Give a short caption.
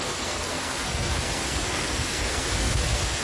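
Heavy rain falling steadily, a dense even hiss, with an uneven low rumble of wind buffeting the microphone now and then.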